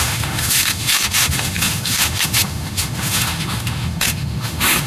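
Dry plant matter crunching and crackling in a series of sharp, irregular snaps, the loudest about a second in.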